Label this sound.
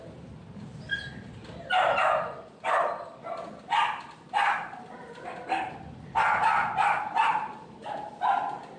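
dog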